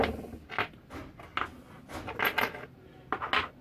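Small brass and copper scrap parts clinking against each other and the wooden bench as they are picked through by hand. It is a scattered series of light metallic clinks, the sharpest about three and a half seconds in.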